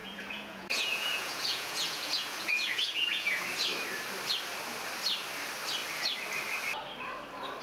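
Several birds chirping and calling: short, sharp chirps sweeping downward, about one a second, with some lower, busier calls in between, over a steady hiss. The calls start and stop abruptly, about a second in and about a second before the end.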